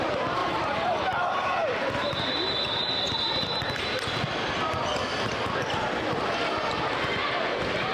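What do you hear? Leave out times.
Gymnasium crowd ambience: many voices talking at once in a large hall, with basketballs bouncing on the hardwood floor. A thin high steady tone comes and goes a few times.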